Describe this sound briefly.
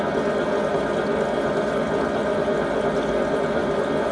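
Bimetallic fin tube rolling machine running steadily, its roller heads rolling fins onto a turning tube, a constant hum of several tones with coolant running over the rolls.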